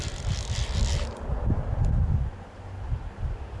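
Wind buffeting the camera's microphone, a low uneven rumble, with a brief hiss during the first second and a half.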